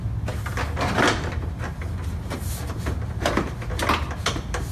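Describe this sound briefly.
Plastic TRD Pro grille assembly being pushed and seated into a Toyota Tacoma's front end: a few short plastic knocks and clicks as its tabs go into place.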